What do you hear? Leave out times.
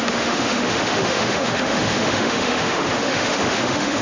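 Lippmann 3862 single-toggle jaw crusher running under load and crushing rock.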